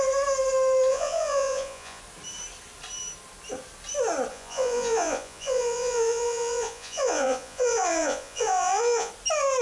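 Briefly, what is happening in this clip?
A Dalmatian whining to be fed at dinner time.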